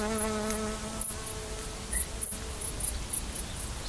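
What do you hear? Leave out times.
Insect sounds.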